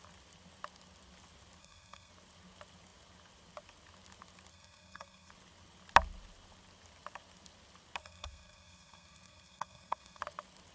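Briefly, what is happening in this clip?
Rain pattering: a faint steady hiss with irregular sharp drip ticks and three louder knocks spread through the clip.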